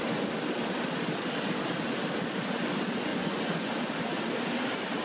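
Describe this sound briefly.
Loud, steady noise inside the fuselage of a B-24 Liberator during landing: its four Pratt & Whitney R-1830 Twin Wasp radial engines running, mixed with the slipstream rushing past the open waist gun windows.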